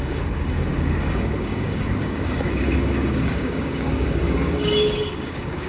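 Low rumble of road traffic, rising and falling, with a brief steady tone about five seconds in.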